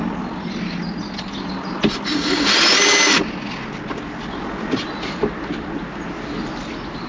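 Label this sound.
drill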